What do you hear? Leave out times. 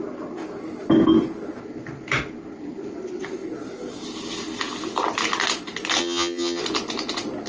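Kitchen counter handling sounds.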